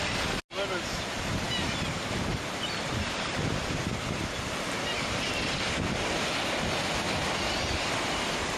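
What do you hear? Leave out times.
Surf and churning white water rushing steadily, with wind buffeting the microphone.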